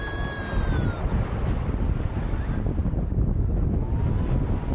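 Wind buffeting the microphone over the wash of small surf breaking on a sandy Sea of Azov beach. Two faint distant calls come through, one at the start and one near the end.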